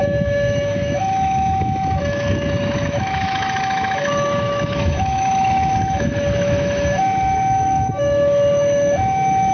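Railway level-crossing warning alarm sounding alternating high and low tones, about a second each, as a train approaches. Beneath it is the low rumble of an approaching diesel locomotive working hard and smoking heavily.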